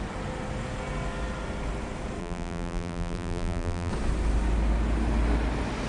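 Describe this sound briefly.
Steady road traffic.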